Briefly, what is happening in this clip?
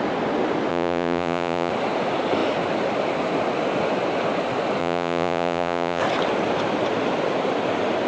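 Shallow stream running over gravel, a steady even rush of water.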